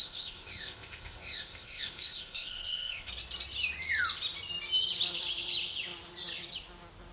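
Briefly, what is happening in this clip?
Several songbirds singing at once, a busy mix of chirps, trills and whistled phrases, with a sharp downward-sliding note now and then.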